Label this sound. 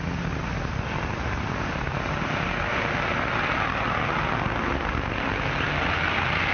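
car engine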